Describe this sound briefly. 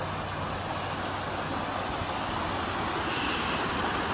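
Rushing creek water tumbling over rocks in small rapids: a steady, even rush that grows slightly louder.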